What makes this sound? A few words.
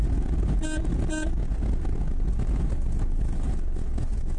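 vehicle horn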